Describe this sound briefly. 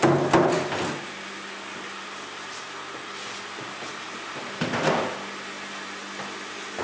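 Electric radial honey extractor running with a steady motor hum. Sharp knocks of boxes being handled cut across it.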